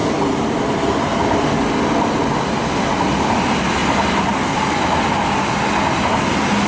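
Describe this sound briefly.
Shinkansen train pulling out of the platform and gathering speed.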